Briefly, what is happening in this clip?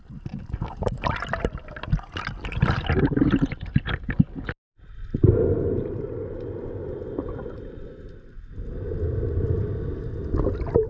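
Water noise.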